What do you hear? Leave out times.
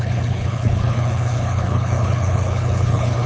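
Union Pacific passenger cars rolling slowly past, their steel wheels rumbling on the rails.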